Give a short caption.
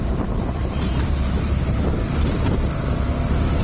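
Auto rickshaw engine running steadily at speed, heard from inside the open cab, with wind buffeting the microphone.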